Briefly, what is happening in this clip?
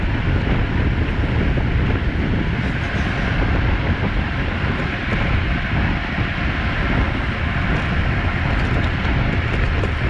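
Wind rushing over a bike-mounted camera's microphone at road-racing speed: a loud, steady rush that barely changes.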